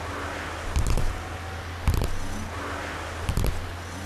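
Pages of a paper folder being turned three times, each turn a short crisp paper snap, over a steady low electrical hum.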